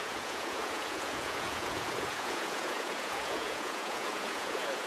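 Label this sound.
stream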